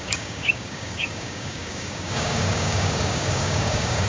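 Steady low rumble of wind and distant city traffic, louder from about two seconds in, with a few faint high chirps in the first second and a half.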